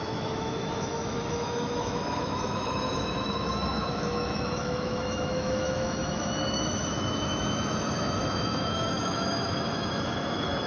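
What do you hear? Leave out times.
JHS1300 film slitter rewinder running at speed, a steady mechanical noise with several whining tones that drift slowly up and down in pitch.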